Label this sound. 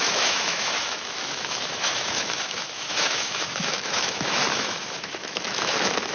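tissue paper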